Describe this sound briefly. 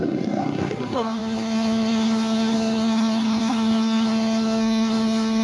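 Single-propeller engine of a large radio-controlled warbird model aircraft. For the first part it runs hard and steady.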